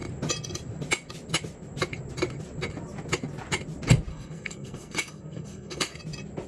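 Knife chopping a green chilli in a glass bowl, the blade clicking against the glass in sharp, irregular strokes about twice a second.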